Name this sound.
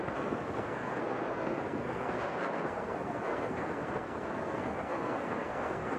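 wind noise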